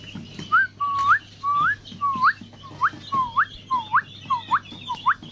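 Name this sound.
whistling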